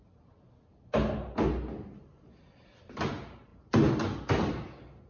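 Steel tool-chest drawer being lined up and pushed onto its slides: a series of sharp clunks and knocks, two about a second in, then a louder cluster around four seconds.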